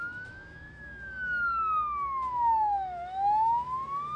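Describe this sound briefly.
Police van siren wailing.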